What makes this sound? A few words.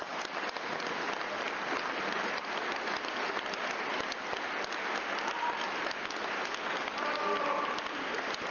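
audience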